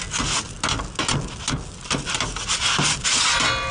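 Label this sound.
pizza peel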